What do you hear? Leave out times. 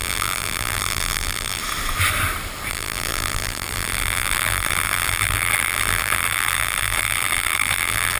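Snowboard sliding over wind-crusted snow: a scraping hiss that grows louder as speed builds.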